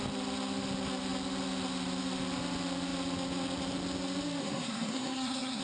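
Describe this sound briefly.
Hexacopter's electric motors and propellers humming steadily as several close tones.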